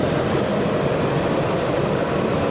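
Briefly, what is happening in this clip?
Steady rushing noise of a gas burner with bonda batter frying in hot oil.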